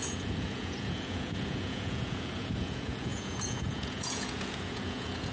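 Crane engine running steadily, with a few short, sharp metallic clinks.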